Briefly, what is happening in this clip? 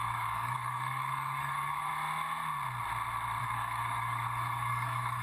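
Ducati Sport 1000's air-cooled L-twin engine running under way on the road. Its pitch swells and dips a few times as the throttle and gears change, over a steady rush of noise.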